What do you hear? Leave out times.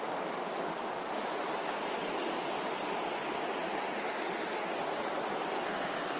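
Shallow river water running over rocks, a steady even rush.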